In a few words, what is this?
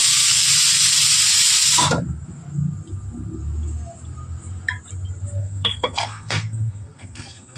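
pressure cooker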